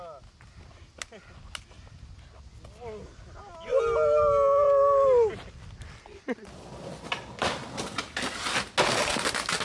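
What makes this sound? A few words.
man's yell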